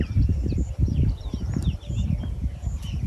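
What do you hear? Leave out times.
Assorted birds chirping and calling in short, gliding notes, over an uneven low rumble of wind on the microphone.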